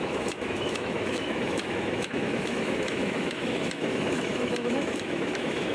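Knife blade chopping green chillies against a wooden chopping board, crisp strokes about twice a second, over steady street noise.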